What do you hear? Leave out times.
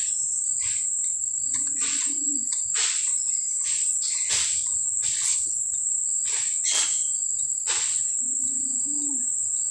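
Insects calling with one steady, high-pitched, unbroken shrill tone, and a fainter broken tone below it. Scattered short clicks and rustles come and go throughout.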